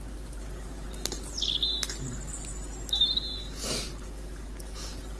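Wood campfire crackling with a few sharp snaps, while a songbird gives a short run of whistled notes in the middle: one falling note, then high steady whistles. A brief soft rushing burst follows the whistles.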